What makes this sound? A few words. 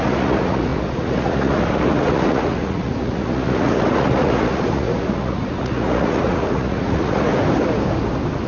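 waves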